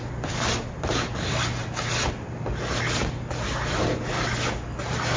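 White chalk stroking across black poster board on an easel as lines are drawn: a faint run of short scratchy strokes, about two or three a second.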